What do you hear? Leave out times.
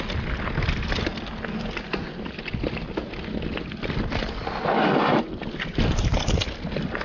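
Mountain bike rolling fast down a dirt singletrack: tyres rumbling and crunching over dirt, roots and rocks, with the bike's chain and frame rattling over the bumps.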